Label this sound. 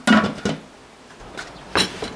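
noodle mixing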